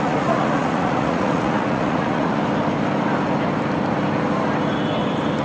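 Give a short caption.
Railway-platform ambience: a steady hum of distant traffic with indistinct murmuring voices in the background.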